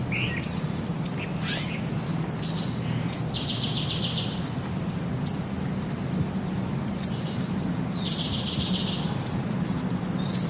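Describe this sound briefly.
Birds chirping with short, high calls and a buzzy trill.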